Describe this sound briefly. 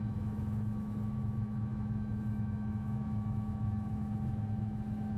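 Sikorsky S-76 helicopter's twin turbine engines and rotors running, heard from inside the cockpit: a steady whine of several held tones over a low drone.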